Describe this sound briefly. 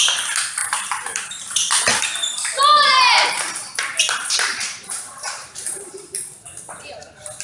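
Table tennis ball clicking sharply off the paddles and the table during rallies, in quick irregular runs of hits with pauses between points.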